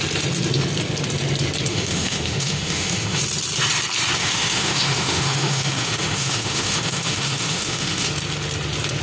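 Egg-coated potato kababs shallow-frying in oil on a flat griddle: a steady sizzle full of small crackles and spatters. It grows louder for a couple of seconds about three and a half seconds in, as another egg-dipped kabab goes into the oil.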